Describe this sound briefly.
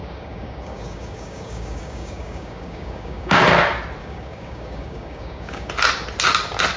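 Scattered knocks and taps of kitchen handling, such as utensils and food being worked on a board or plate.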